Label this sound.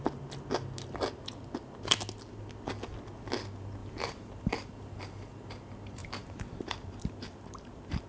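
ice cream cone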